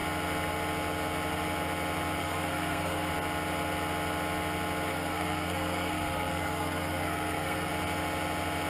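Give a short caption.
Aerochute powered parachute's engine and propeller running steadily in flight.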